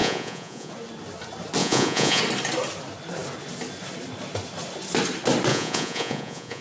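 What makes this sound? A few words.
punching bag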